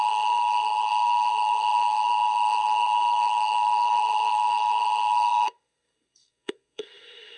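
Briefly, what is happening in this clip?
Emergency Alert System decoder playing an incoming alert.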